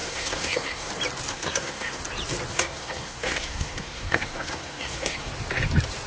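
Chickens clucking quietly, a steady scatter of short calls.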